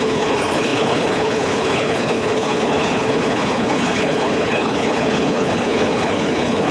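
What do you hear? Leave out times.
A freight train of empty covered grain hopper cars rolls past at speed: a loud, steady rumble and rattle of car wheels on the rails that does not let up.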